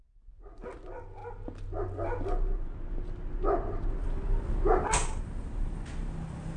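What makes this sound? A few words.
dog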